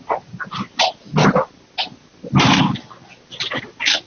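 Dry-erase marker squeaking and scratching on a whiteboard in a series of short, faint strokes as writing goes on.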